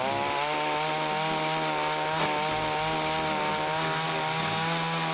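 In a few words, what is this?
chainsaw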